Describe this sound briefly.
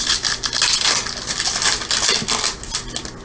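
A foil trading-card pack wrapper being torn open and crinkled by hand.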